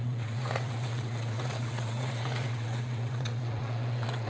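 A steady low electrical hum over faint outdoor background noise, with faint clicks about once a second.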